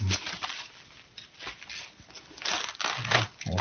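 Padded kraft-paper mailer being handled and opened, crinkling and rustling in short bursts near the start and again in the second half, with a quiet stretch in between.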